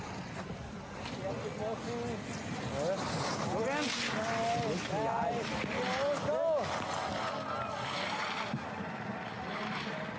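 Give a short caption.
Giant slalom skis carving and scraping over hard snow in rhythmic surges of hiss as the racer turns through the gates.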